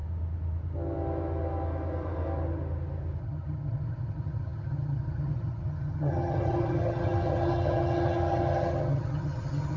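A diesel freight locomotive's air horn sounds two long blasts and then begins a short third, the opening of the long-long-short-long grade-crossing signal. Under the horn, the approaching train's low engine rumble grows steadily louder.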